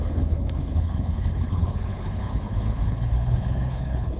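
Low, steady rumble of a car engine running close by, mixed with wind noise on the phone's microphone.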